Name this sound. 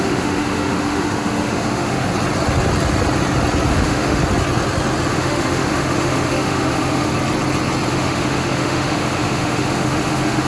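truck engine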